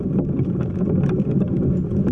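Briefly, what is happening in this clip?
Heavy rain and hail pelting a GoPro camera left out in the storm: a dense, low, steady rumble of striking drops with scattered sharp ticks of individual impacts.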